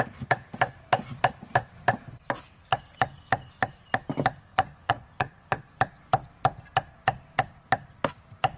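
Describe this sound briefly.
Steel cleaver chopping dried red chillies on a thick round wooden chopping block.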